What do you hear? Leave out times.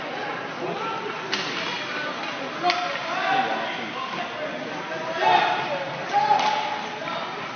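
Ice hockey rink sound: spectators' voices and calls throughout, with scattered sharp knocks of puck and sticks against the boards.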